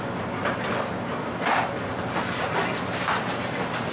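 Three short, light knocks and clicks from handling things around a kitchen sink after hand-washing, the loudest a little under one and a half seconds in, over faint room sound.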